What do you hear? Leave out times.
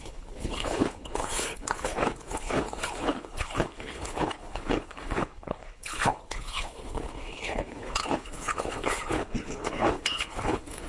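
Shaved ice being bitten and chewed close to a clip-on microphone, a dense run of loud, crunchy crackles, with a metal spoon scooping and scraping in a glass bowl between mouthfuls.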